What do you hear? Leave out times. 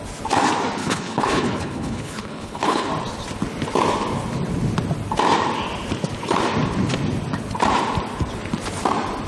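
Tennis ball being struck back and forth in a rally on an indoor court.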